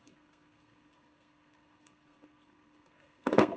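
A Westclox Baby Ben alarm clock movement is handled with a small screwdriver and fingers, giving a few faint clicks. About three and a half seconds in there is one brief, loud clunk as the movement is handled and turned over.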